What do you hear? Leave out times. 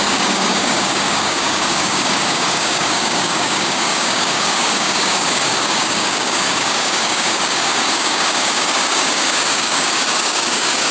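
Beaverkill River rapids: fast, high water rushing over rocks in a steady, even roar of white water.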